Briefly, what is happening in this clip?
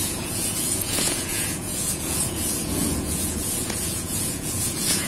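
Metal spoon stirring thick tomato sauce in a metal saucepan: faint, repeated rubbing and scraping strokes against the pot.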